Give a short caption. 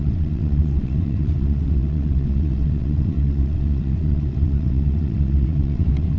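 Steady low rumble of a Boeing 767-300ER heard inside the cabin on final approach, engine and airflow noise.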